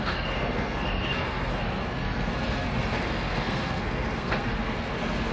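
Steady low rumble of heavy vehicles and machinery on a construction site, with two short high beeps of a reversing alarm about half a second and a second in.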